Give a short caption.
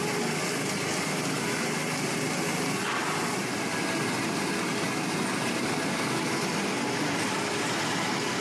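Vertical stainless-steel plastic color mixer running steadily: motor hum under the continuous swish of plastic granules and powder being churned by the rotating blade.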